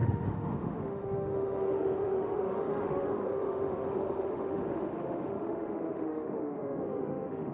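Modified Razor electric dirt bike riding at speed: wind rushing over the microphone, with a steady whine from the electric drive.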